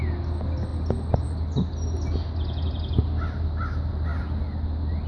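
Crows cawing, three calls in quick succession about three seconds in, with a few light clicks and a faint high chirping of a small bird before them.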